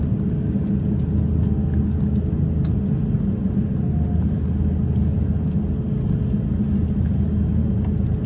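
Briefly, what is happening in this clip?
Cabin noise of a jet airliner taxiing after landing.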